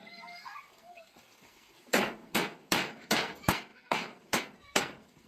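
Hammer driving a nail into the cage's frame: eight sharp, even strikes at about two and a half a second, starting about two seconds in after a short pause.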